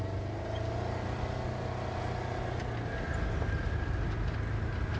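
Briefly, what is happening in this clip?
Side-by-side utility vehicle's engine running as it drives along a dirt track, with tyre and road noise.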